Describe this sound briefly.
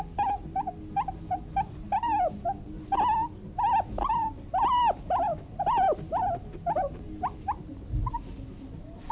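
Guinea pig squeaking.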